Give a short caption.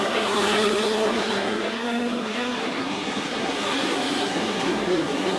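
Historic sports-prototype race cars running at racing speed: several engines overlap, rising in pitch through the gears and dropping on lifts and downshifts as they pass.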